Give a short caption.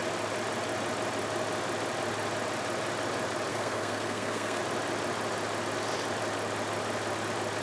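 2000 Audi A6's 2.8-litre V6 running at raised RPM, held up to bring the oxygen sensors up to temperature.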